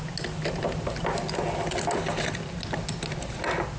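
Clicks and light knocks from a Power Rangers Legacy Collection Dragonzord toy being handled and its movable parts shifted, with one louder click about three and a half seconds in.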